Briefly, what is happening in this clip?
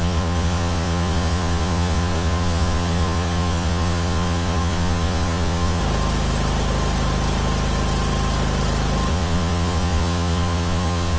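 Small engine of a Steel Green spreader-sprayer running at a steady speed, with a constant hum and no change in pitch.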